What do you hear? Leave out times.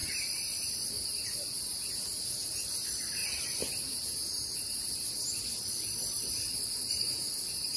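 Steady, high-pitched chorus of forest insects, an unbroken shrill hum that does not let up.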